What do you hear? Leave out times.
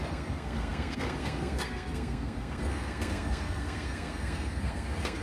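Forging-shop noise: flywheel-driven mechanical power presses running, with many sharp metal clanks over a steady low rumble.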